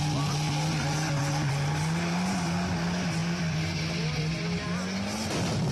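Car doing a burnout, spinning donuts with its tyres screeching on the asphalt and its engine held at high revs. The engine note stays steady with small wavers, then fades about five and a half seconds in.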